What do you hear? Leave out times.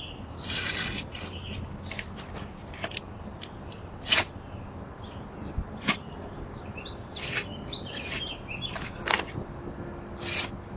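A bushcraft knife cutting a slightly damp paper receipt: a couple of short rasps of the blade through the paper amid light paper rustles and small clicks. Faint bird chirps in the background.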